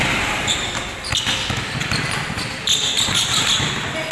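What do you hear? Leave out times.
Several basketballs bouncing unevenly on a hard court, with sneakers shuffling and scuffing between the bounces.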